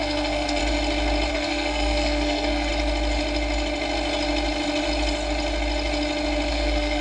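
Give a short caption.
John Deere tractor engine running at a steady speed while the tractor pushes snow with a blade, with an even hum and a low rumble throughout.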